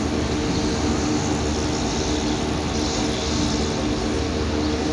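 City bus with its diesel engine idling: a steady hum with a low rumble under it.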